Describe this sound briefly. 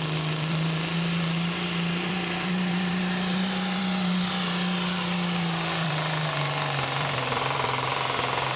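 Turbocharged International Harvester Super Farm pulling tractor's diesel engine running flat out under load, its pitch slowly falling as the sled loads it down.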